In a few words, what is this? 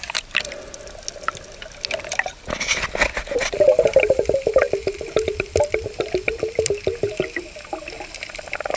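underwater water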